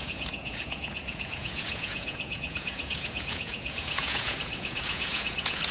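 Night insects chirping in a steady chorus, a high-pitched pulsing about five times a second, with a few faint sharp clicks in the second half.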